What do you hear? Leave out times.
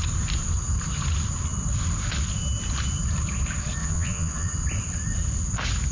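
Insects droning steadily at a high pitch, with short repeated chirps over it. A low rumble runs underneath, and a few sharp clicks or knocks come through.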